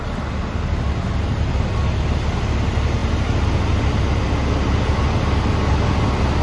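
Scania R420 truck's diesel engine idling, heard from inside the cab: a steady low rumble that grows slightly louder about half a second in.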